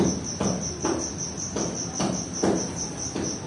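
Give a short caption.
A cricket chirring steadily at a high pitch.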